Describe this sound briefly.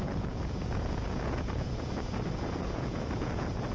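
Wind rushing over the camera microphone on a moving Yamaha Fazer motorcycle in the rain, over the steady drone of its four-cylinder engine and the hiss of tyres on a wet road.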